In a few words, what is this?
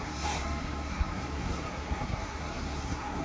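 machinery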